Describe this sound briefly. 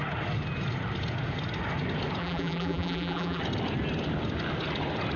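Grumman F7F Tigercat's twin Pratt & Whitney R-2800 radial engines running steadily at low power as the aircraft taxis, a constant drone with no change in pitch.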